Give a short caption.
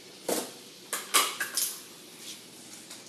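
Kitchen clatter: about six sharp clinks and knocks of utensils and containers being handled.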